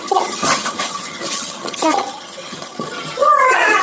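Chicken clucking: a few short calls, then a longer call near the end.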